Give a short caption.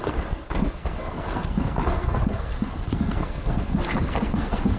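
Mountain bike clattering and rattling down a rough trail.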